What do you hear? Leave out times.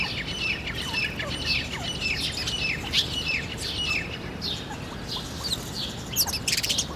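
Small feeding birds, mostly house sparrows, chirping in a steady stream of short chirps.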